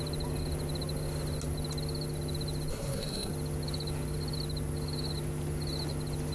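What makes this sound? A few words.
cricket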